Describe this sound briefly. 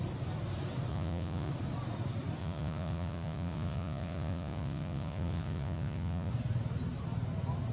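Forest ambience.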